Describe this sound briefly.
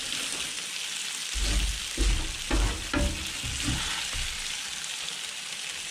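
Sliced steak, peppers and onions sizzling steadily on a 22-inch Blackstone flat-top griddle, with a metal spatula scraping and knocking on the steel plate now and then.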